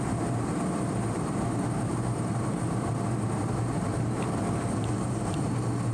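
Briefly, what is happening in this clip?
Turbofan engines of a high-wing jet airliner heard from inside the cabin during the climb after take-off. It is a steady drone with a strong low hum and thin, even high-pitched whines over it.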